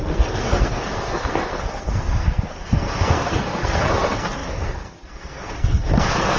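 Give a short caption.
Wind rumbling on the microphone while skis hiss and scrape over packed snow.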